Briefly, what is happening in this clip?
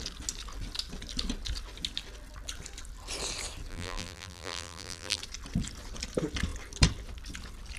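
Eating by hand from steel plates of panta bhat (rice soaked in water): wet squelching and splashing as fingers mix the watery rice, with chewing and mouth noises and a steady patter of small clicks. A few sharper knocks stand out.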